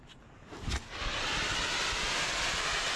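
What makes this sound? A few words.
fountain firework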